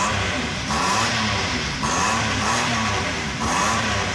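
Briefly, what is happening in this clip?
Daihatsu Cuore engine revved over and over through its original silencer.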